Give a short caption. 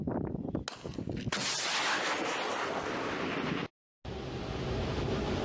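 Stugna-P anti-tank guided missile launched from its tripod launcher.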